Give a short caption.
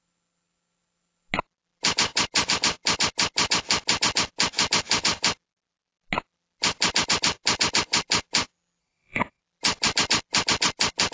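Computer mouse clicks and keyboard typing.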